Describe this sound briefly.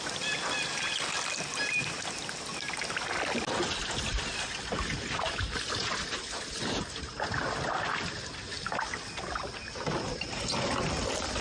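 Canoe being paddled: irregular splashes and drips from the paddle strokes in the water.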